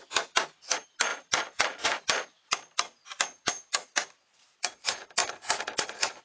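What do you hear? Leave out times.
A hatchet chopping into green bamboo poles.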